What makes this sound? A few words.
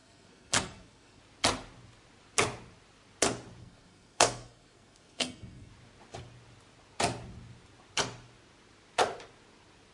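slime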